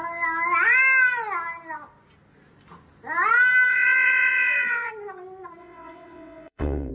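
Grey domestic cat yowling in two long, drawn-out cries; the first swells and rises in pitch about half a second in, and the second starts about halfway through, holds, then sinks lower and tails off.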